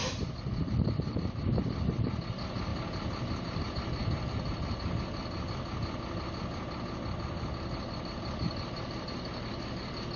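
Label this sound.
diesel truck engine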